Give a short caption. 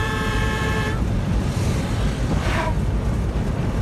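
Steady low rumble of a car driving on an open road, heard from inside the cabin. A car horn sounds two long blasts.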